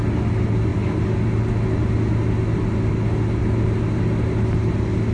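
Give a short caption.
Steady low drone of a Boeing 767-300ER taxiing at idle power, heard inside the passenger cabin, with a few faint steady tones above the hum.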